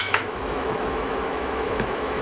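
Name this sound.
utensil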